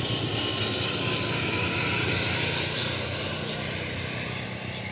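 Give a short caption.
IndiGo ATR 72 twin-turboprop airliner flying past low on final approach to land.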